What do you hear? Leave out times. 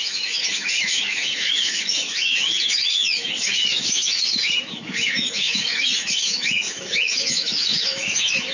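A colony of budgerigars chattering together, a dense, unbroken stream of many overlapping short chirps.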